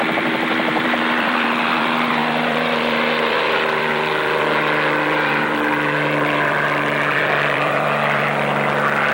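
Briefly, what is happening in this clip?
Bell 47 helicopter in flight.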